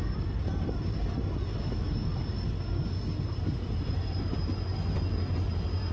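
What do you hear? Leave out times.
Passenger train running along the track, heard from the coach side, with a steady low rumble of wheels on rail. The locomotive horn sounds three long blasts.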